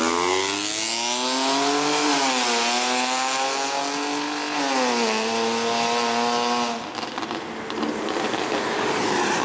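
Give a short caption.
Mercedes-Benz E230 (W211) petrol six-cylinder with an aftermarket exhaust, loud.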